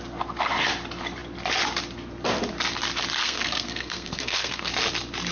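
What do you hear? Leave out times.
Foil wrapper of a trading card pack being torn open and crumpled by hand, a run of irregular crinkling rustles.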